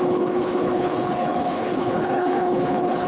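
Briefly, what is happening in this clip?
Gantry crane machinery running steadily as it hoists a yacht in slings.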